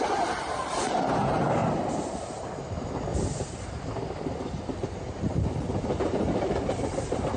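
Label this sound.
train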